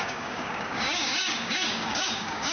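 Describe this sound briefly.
Kyosho MP10 1/8-scale nitro buggy's small engine revving up and down over and over as the buggy is driven, its pitch rising and falling quickly.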